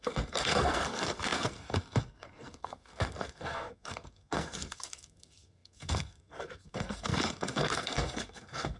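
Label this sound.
plastic bag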